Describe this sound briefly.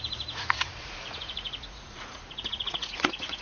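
A small songbird trilling in short, rapid bouts again and again, with a few quick rising chirps in between.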